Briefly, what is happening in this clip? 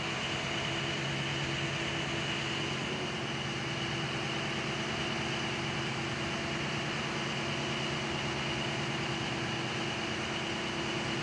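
Fishing trawler's engine running steadily: an even, unbroken drone with a steady high whine over it.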